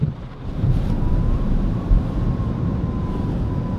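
Hurricane-force wind roaring over the microphone, coming up loud about a second in, with a faint steady whistle held above it.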